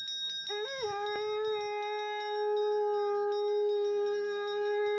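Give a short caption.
Metal puja bell rung rapidly and steadily. Over it come two long blown notes from a horn, the first short and wavering.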